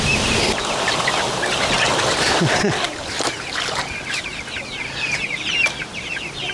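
Laying hens clucking, with a couple of sharp knocks about halfway through.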